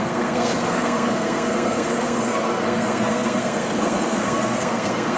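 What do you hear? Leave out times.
Vertical milling machine running with a steady hum of several tones.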